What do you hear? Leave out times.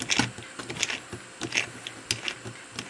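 A small 100 mm three-jaw lathe chuck's scroll being wound open with a T-handle chuck key, backing the jaws out.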